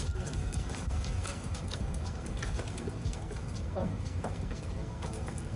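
Hens pecking at a scattered mix of corn, seeds and dried insects on a treat table: irregular light tapping clicks of beaks striking the grain and the tray.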